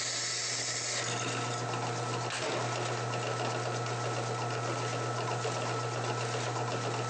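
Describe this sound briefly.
Drill press motor running steadily while a 17/64-inch bit enlarges the holes in fender washers held in tongue-and-groove pliers.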